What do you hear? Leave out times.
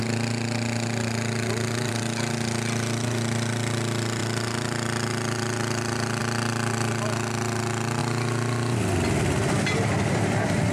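Garden tractor engines running hard at high revs while pulling a weight sled.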